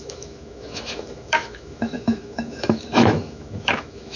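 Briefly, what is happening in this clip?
Biting and chewing a baked brick of Argo cornstarch and wheat starch: soft, crumbly bites with faint crunches and scattered clicks, rather than a hard crunch.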